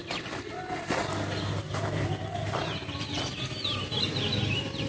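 Small birds chirping, with a quick run of high twittering notes in the second half, over a low steady rumble and a few sharp knocks.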